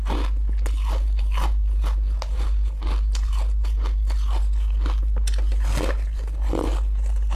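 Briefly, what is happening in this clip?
Crunchy buckwheat chunks being bitten and chewed close to the microphone.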